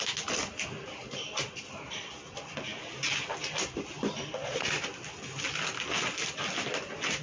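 Plastic courier bag crinkling and crackling as it is cut open with scissors and handled, with scattered sharp snaps and rustles.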